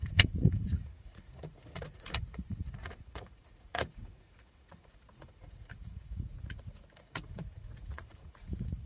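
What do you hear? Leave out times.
Hand handling noise from plastic car-interior parts: scattered small clicks and rattles of wiring connectors and a plastic centre-console switch panel.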